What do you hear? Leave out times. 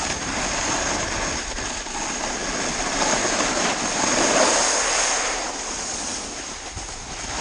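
Snowboard sliding and scraping over snow with wind rushing over the microphone, in several long swells of noise, as on a run down the slope.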